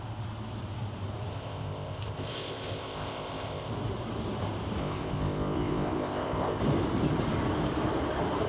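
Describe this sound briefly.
Transport for Wales Class 150 Sprinter diesel multiple unit approaching and drawing alongside. Its steady diesel engine hum and wheel-on-rail noise grow louder as it nears.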